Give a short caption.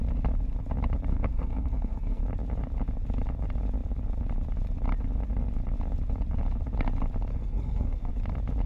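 Steady low rumble of road and engine noise inside a car's cabin at highway speed on wet pavement, with scattered light ticks of raindrops hitting the windshield.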